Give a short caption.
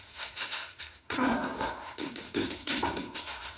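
Shaving brush worked over a lathered face: soft, quick, scratchy swishing of the bristles through the lather.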